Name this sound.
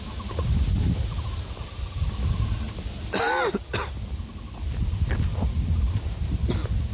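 cough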